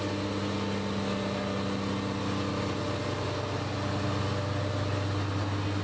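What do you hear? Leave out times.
Caterpillar tracked excavator's diesel engine running with a steady low hum.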